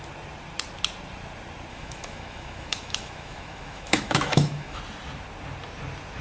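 Computer mouse clicks at a desk: two quick pairs of sharp clicks, then a louder cluster of clicks and knocks about four seconds in, over a low steady hum.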